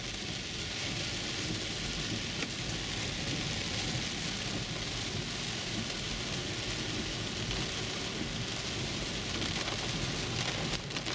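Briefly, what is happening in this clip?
Heavy rain pelting a car's roof and windshield, heard from inside the cabin while driving: a dense, steady hiss with a few sharper knocks here and there.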